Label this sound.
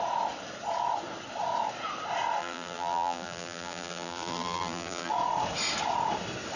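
bird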